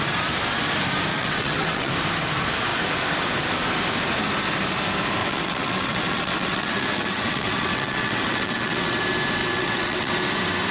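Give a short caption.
The dump truck's Caterpillar 3126 7.2-litre inline-six turbo diesel engine running steadily.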